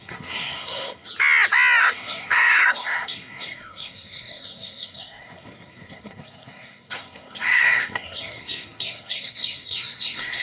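House crows cawing harshly around a food bowl, with a burst of loud caws a second or two in and another near the middle. Between them runs a quicker series of short, high repeated calls.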